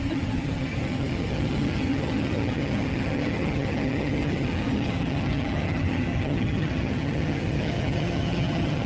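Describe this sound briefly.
EP3D electric commuter train pulling out of the station, its cars rolling past with a steady rumble and wheel noise.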